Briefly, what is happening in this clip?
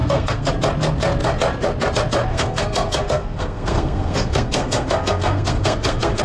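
A hand hammer beats a galvanized steel sheet disc.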